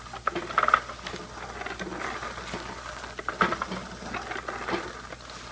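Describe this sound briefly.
Motorized cat toy running: a wand sweeping around under a nylon cover gives an irregular scratching and rustling of the fabric, with cat paws batting at the cover.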